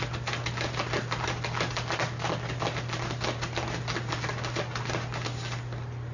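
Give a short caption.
Chihuahua scratching and pawing at the fabric, mesh and rubber-banded zippers of a closed pet stroller, trying to get out: bursts of rapid scratchy clicks with short pauses between them, over a steady low hum.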